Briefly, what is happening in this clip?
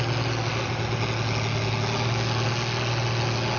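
Diesel farm tractor engine running hard under full load as it pulls a weight-transfer sled down the track, with a steady high-revving drone.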